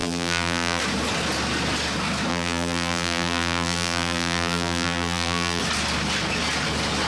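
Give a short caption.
Twin-shaft shredder tearing up a chest freezer: a steady, loud grinding of sheet metal and plastic between the rotating cutters, with scattered cracks.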